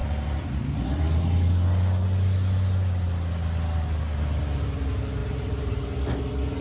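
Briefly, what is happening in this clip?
Truck engine running and revving, its pitch dipping and rising again several times as the throttle is worked, during a winch-line recovery of a pickup stuck in a mud pond.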